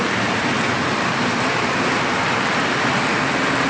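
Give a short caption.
Egg, ham and corn filling frying on a hot flat-top griddle: a steady sizzle.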